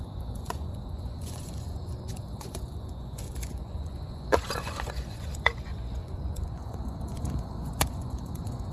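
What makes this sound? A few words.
campfire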